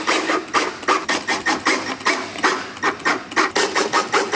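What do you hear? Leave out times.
Compact cordless drill driver driving small screws to fasten plastic cable clips into a wooden board, heard as a rapid, even run of clicks and rattles.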